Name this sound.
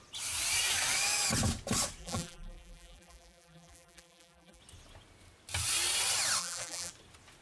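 power tool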